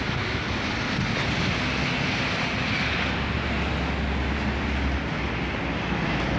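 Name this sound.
traffic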